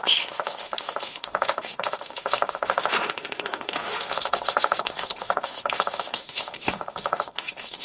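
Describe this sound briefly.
Wooden spoon mixing bibimbap in a stainless steel bowl, stirring rice with radish salad, kimchi, tuna, egg, gochujang and sesame oil. Wet, sticky mixing goes on without a break, with many short scrapes and taps of the spoon against the metal bowl.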